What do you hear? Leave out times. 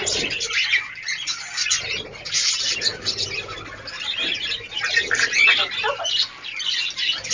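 Aviary flock of caged pet parrots and budgerigars chirping and chattering without pause in a dense, high-pitched chorus.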